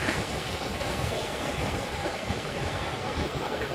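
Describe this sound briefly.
Steady rushing of a garden waterfall, with wind buffeting the microphone.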